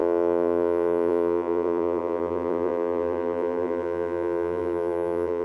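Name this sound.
storm siren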